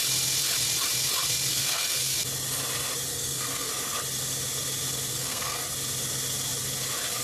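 Belt grinder running with steel held against the abrasive belt, a steady grinding hiss over a low motor hum. The hiss drops in level suddenly about two and a half seconds in and then carries on.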